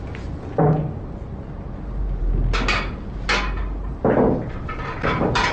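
Pool balls clacking at a billiard table: a series of sharp knocks, the loudest about half a second in.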